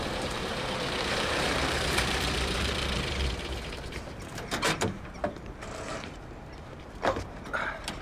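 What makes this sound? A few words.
vehicle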